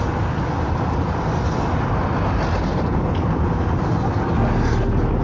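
Steady road noise of a car on the move: engine and tyre rumble. About four and a half seconds in, the low rumble becomes more even and a faint steady hum joins it.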